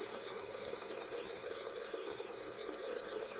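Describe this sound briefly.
A cricket trilling steadily on one high note in a fast, even pulse.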